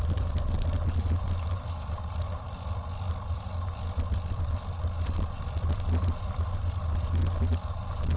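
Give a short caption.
Heavy low rumble of wind buffeting a bike-mounted camera's microphone during a mountain-bike ride, with frequent knocks and rattles from the bike over rough trail.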